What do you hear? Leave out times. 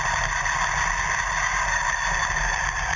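Radio-controlled car running across rough grass, heard from a camera mounted on the car: steady motor and running noise over a low rumble.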